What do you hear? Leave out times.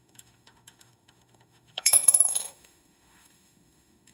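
Light clicks of hands and tools working at a small generator's carburetor.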